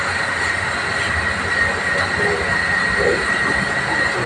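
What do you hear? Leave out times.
Gas torch flame hissing steadily as it heats the aluminium radiator tank around the leak, ahead of aluminium welding.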